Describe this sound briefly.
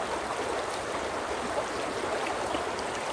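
Forest stream running: a steady rush and babble of water, with brief small splashes standing out here and there.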